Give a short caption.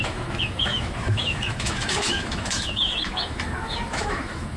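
Chickens clucking and small birds chirping in a continual busy chatter, with scattered sharp clicks and knocks.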